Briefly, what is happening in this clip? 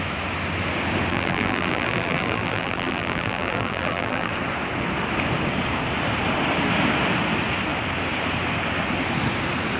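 Ocean surf breaking and washing over a rocky shore, with wind on the microphone.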